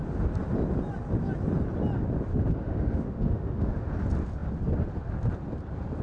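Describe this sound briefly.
Open-air football pitch ambience: indistinct voices of players and onlookers shouting, over a steady low rumble of wind on the microphone.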